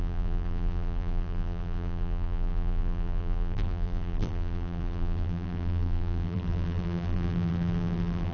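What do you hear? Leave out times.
Isuzu Erga city bus's diesel engine idling steadily while stopped, heard from the driver's seat.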